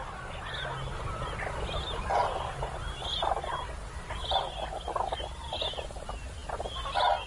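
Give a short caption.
A flock of common cranes calling: many short, overlapping trumpeting calls, one after another.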